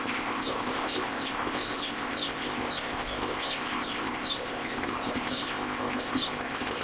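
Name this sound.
waterfall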